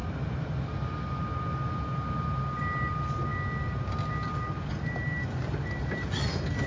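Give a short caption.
Kobelco ED160-7 excavator's diesel engine running under load while the machine tracks across gravel.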